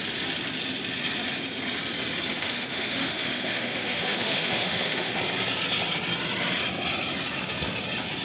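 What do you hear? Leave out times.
Steady street traffic noise of vehicle engines, growing slowly louder.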